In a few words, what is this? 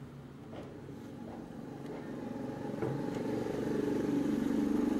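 vehicle engine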